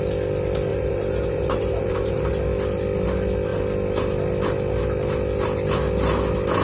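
Light plastic clicks and taps as a plastic hamster wheel is fitted onto the wire bars of a cage, one sharper click about one and a half seconds in and a run of small taps near the end, over a steady hum.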